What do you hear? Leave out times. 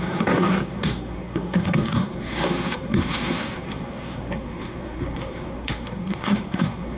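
A cardboard shipping box being cut open and unpacked: a knife slitting the packing tape, the flaps pulled open, and packing paper crinkling and tearing. It comes as an irregular run of scrapes, rustles and sharp knocks.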